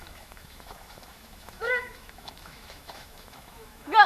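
A woman's shouted marching-drill command: one short, high call about two seconds in, with a few faint taps around it.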